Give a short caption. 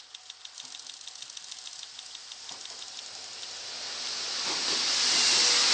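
ED75 electric locomotive hauling 12-series passenger coaches past at close range. First comes a rhythmic clicking of wheels over the track as it approaches.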